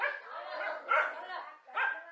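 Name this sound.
dog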